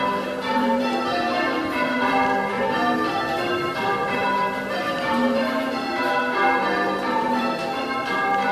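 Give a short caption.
Change ringing on a ring of six church bells: a steady, unbroken stream of bell strikes, each ringing on as the next one sounds.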